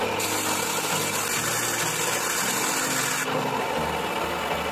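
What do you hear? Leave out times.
A power tool working wood, running steadily throughout.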